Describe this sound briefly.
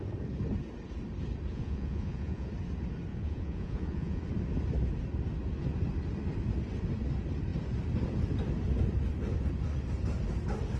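Freight train's hopper cars rolling past close by.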